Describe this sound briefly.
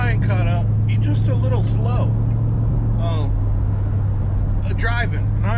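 1967 Chevrolet Caprice under way, heard from inside the cabin: a steady low drone of engine and road noise.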